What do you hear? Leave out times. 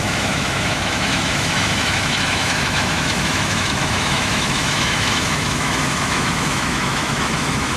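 Steady drone of heavy harvest machinery engines from a combine harvester and a tractor pulling a grain cart, with a constant hum and several held tones.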